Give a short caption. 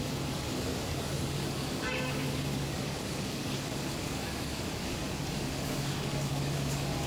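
Street traffic dominated by buses: a steady low engine hum from queued buses.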